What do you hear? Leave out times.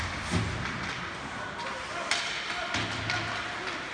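Ice hockey game sounds in a rink: voices calling and shouting at intervals over a steady din, with sharp clacks of sticks and puck and occasional thuds against the boards.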